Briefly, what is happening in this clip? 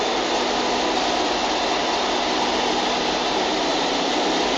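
Claas Jaguar 980 self-propelled forage harvester running under load as it chops standing maize for silage: a loud, steady mix of engine and chopping noise with a strong hiss.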